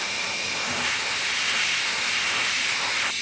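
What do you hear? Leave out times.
Airbrush hissing steadily as it mists paint onto a figure.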